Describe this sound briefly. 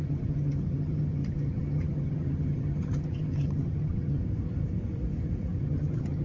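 Steady low rumble inside a jet airliner's cabin on descent: engine and airflow noise heard from a window seat over the wing, with a faint steady hum above it.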